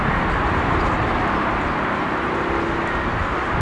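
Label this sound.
wind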